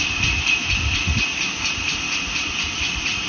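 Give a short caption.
Sawmill machinery running with a steady high whine.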